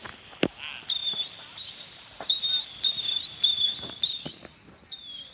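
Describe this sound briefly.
Ground fireworks going off.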